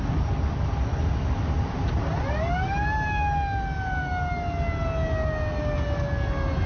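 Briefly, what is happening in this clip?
Fire engine's mechanical siren heard from inside the cab over steady engine and road rumble.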